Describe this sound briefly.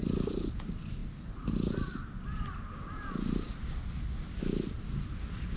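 Ginger-and-white cat purring close to the microphone while it is stroked on a lap.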